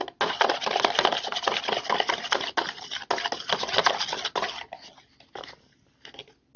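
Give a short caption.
Metal fork beating a raw egg in a plastic bowl: rapid clicking and scraping strokes against the bowl.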